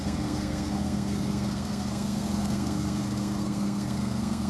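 Tractor engine and the tractor-driven straw reaper running steadily together as the reaper cuts straw and blows it into a trailer: a loud, even, humming drone that does not change.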